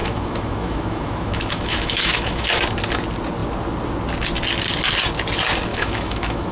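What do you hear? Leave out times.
Foil trading-card packs of Panini Donruss Optic basketball being torn open and crinkled by hand.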